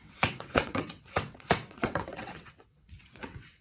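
A deck of tarot cards being shuffled by hand, a quick irregular run of sharp clicks and slaps, then a card laid down on the table near the end.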